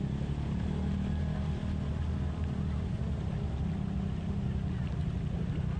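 ATV engine idling steadily, a low even running note with no revving.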